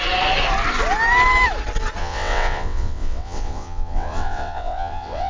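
Roller-coaster riders whooping and screaming, long drawn-out "woo" calls, a few overlapping, loudest from about three and a half seconds in, over a steady low rumble of wind on the microphone as the train speeds along.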